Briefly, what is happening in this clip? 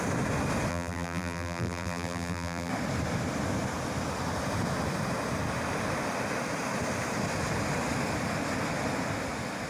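Small sea waves breaking and washing up a pebbly beach in a steady surf, with wind buffeting the phone's microphone.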